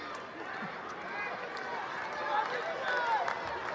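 Arena crowd at a live wrestling match, a steady hubbub of many voices with scattered shouts, one falling call about three seconds in.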